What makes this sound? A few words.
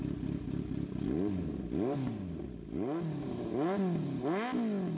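motorcycle exhaust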